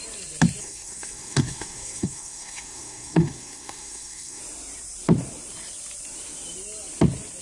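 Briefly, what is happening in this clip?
Axe chopping into the wood of a fallen tree trunk.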